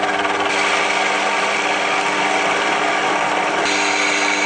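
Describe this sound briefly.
Sherline 4410 CNC mini lathe turning a metal tube: the machine's steady motor whine.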